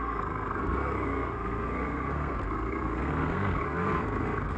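KTM dirt bike engine running close to the microphone, the throttle opening and closing so the revs rise and fall several times in the second half.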